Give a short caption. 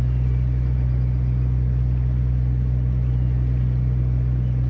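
Low, steady drone of an inbound fishing boat's diesel engine heard across the harbour water.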